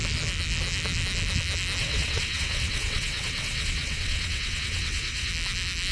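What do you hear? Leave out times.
Outdoor background on open water: a steady low rumble under a dense high hiss.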